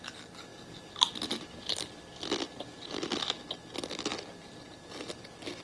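A child biting and chewing crunchy Doritos tortilla chips close to the microphone, a run of crisp crunches about once a second.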